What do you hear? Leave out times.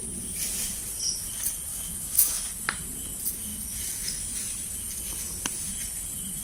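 Insects in the undergrowth: a steady high-pitched drone with a quieter repeating chirp. It is broken by a few short rustles and clicks from the plants and plastic bag as mushrooms are picked.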